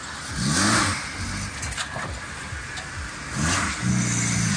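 Small 4WD jeep's engine revving under load as it crawls over rocks in a shallow riverbed. The revs rise and fall about a second in, then climb again and are held high near the end.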